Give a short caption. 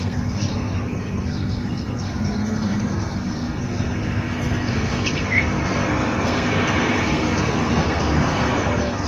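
Outdoor ambience: a steady low hum, with a few short bird chirps now and then.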